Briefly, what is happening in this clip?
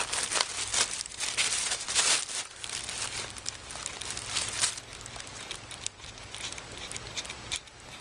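Thin plastic shopping bags crinkling and rustling in quick, irregular flurries as a kitten paws, bites and burrows into them.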